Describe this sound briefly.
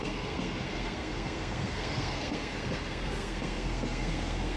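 South Western Railway Class 159 diesel multiple unit running slowly alongside the platform.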